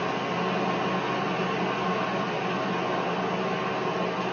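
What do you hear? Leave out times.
Steady drone of a driving simulator's simulated car engine and road noise, played through speakers into a small room, as the car is driven at an even speed.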